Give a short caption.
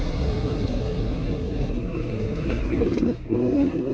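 Kawasaki KX250 dirt bike engine revving hard in repeated bursts, the pitch climbing with each burst.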